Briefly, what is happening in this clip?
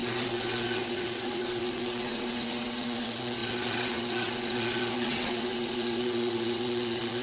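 Chamberlain garage door opener running steadily, its motor pulling the sectional door down its tracks.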